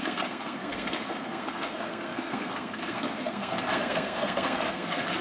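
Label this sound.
train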